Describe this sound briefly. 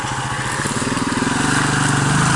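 Single-cylinder ATV engine running at low speed with an even pulsing beat.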